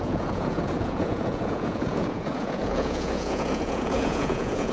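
Footsteps crunching through packed snow in a steady walking rhythm, with a low rumble of wind on the microphone.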